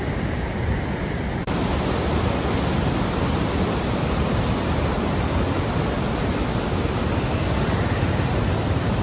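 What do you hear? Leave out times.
Steady rush of a whitewater mountain river running over boulders.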